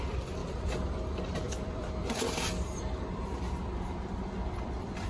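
A plastic tub set down in a wire shopping cart, giving a single sharp knock about two and a half seconds in, over a steady low rumble.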